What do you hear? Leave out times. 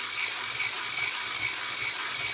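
Electric hand mixer's motor running steadily with a whine, its wire whisk beaters whipping eggs into a thick foam in a bowl.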